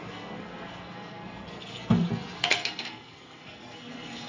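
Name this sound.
kitchen sink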